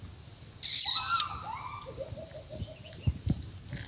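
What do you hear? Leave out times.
Steady high-pitched drone of insects in the hillside vegetation.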